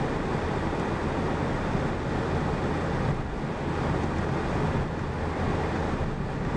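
Truck driving at road speed, heard from inside the cab: a steady low engine hum under even tyre and road noise.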